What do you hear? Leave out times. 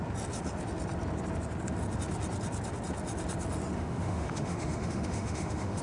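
Toothbrush scrubbing teeth in rapid back-and-forth strokes.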